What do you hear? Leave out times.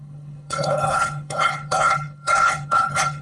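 A steel spoon knocks and scrapes mustard seeds out of a tilted metal pan into a bowl. The pan rings at the same pitch with each knock.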